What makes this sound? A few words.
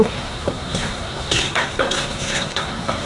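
roasting rig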